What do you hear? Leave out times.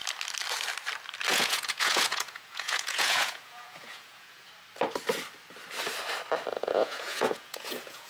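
Plastic packaging crinkling and rustling as it is handled, in irregular bursts.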